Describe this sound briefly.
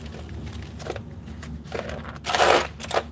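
Loose steel nuts, bolts and washers clinking and rattling in a plastic parts tray as a hand rummages through them. The sound comes in clusters of clicks with short pauses between.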